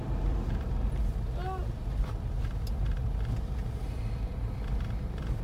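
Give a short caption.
Car engine and road noise heard from inside the cabin as the car drives.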